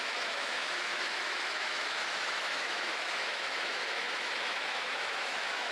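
Crowd of spectators applauding steadily, a dense, even clapping that holds at the same level throughout.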